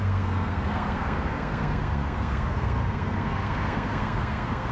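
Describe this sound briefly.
Steady traffic noise from cars driving past on a busy multi-lane highway, a continuous rushing hum with no single loud event.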